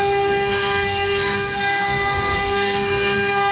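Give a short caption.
CNC router spindle running under load as its cutter carves a wooden coffin panel: a steady whine made of several even tones over the rough rasping of wood being cut and chips being thrown.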